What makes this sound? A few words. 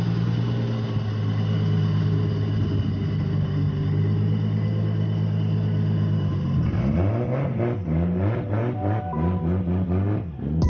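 car engine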